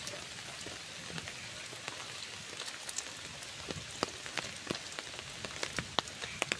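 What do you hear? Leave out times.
Steady rain falling on leaves and wet ground, with frequent sharp, loud drops landing close by.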